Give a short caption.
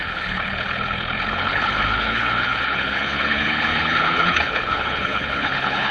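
Motorcycle engine under way.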